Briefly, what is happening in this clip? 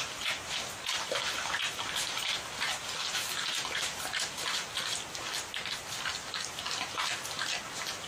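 A dog fussing close by: a stream of irregular clicks and scuffles.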